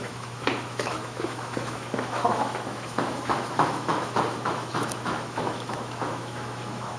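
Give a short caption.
Footsteps on a hard tiled floor.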